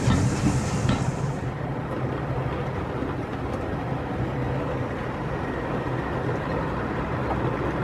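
OO gauge model train, a Battle of Britain class locomotive hauling Pullman coaches, running round a curve with a steady rolling rumble. A high hiss and a few sharp clicks die away about one and a half seconds in.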